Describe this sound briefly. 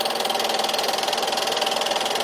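8mm film projector running: a steady mechanical whir of its motor and film transport.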